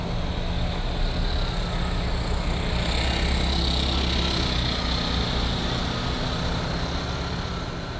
枋寮鄉海邊路, Fangliao Township - seafood market
seafood market, traffic sound, birds sound
Pingtung County, Taiwan